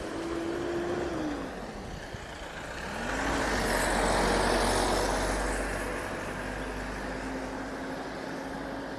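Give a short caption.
Street traffic.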